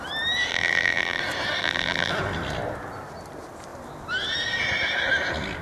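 A horse whinnying twice: a long call of about two and a half seconds, then a shorter one of about a second and a half, each opening with a quick rise in pitch.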